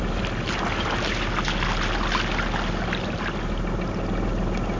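Small outboard motor running steadily at trolling speed, a low hum, with light scattered ticks from a baitcasting reel being wound in during the first few seconds.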